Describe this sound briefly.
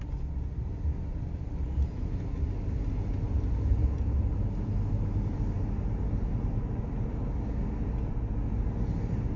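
Steady road and engine rumble heard inside a moving car's cabin.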